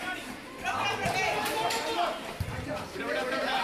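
Overlapping voices of players and onlookers calling out and chattering during a volleyball rally, with a couple of short thuds from the ball being struck, about a second in and again past halfway.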